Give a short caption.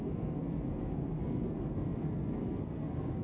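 Airliner cabin noise in flight: a steady, even rush of engine and airflow noise heard from inside the cabin, deepest in the low range.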